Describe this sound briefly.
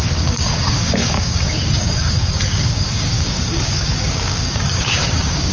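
Outdoor ambience dominated by a steady high-pitched drone of insects over a low rumble.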